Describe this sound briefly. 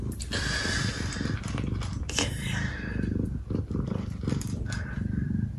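Domestic tabby cat purring steadily while eating, with scattered crunching clicks of dry kibble over the low, pulsing purr.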